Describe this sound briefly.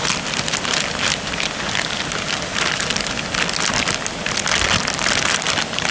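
Steak cubes and vegetables sizzling and crackling in a hot nonstick skillet on a camp stove.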